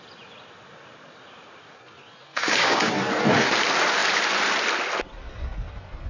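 A person jumping into river water: a loud splash about two and a half seconds in, followed by a couple of seconds of spray and churning water that cut off abruptly. After that comes a low rumble of wind on the microphone.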